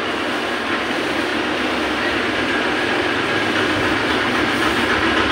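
Soft cotton saree fabric rustling and brushing as it is handled and unfolded, a steady rustle that grows slowly louder, with a short click at the start.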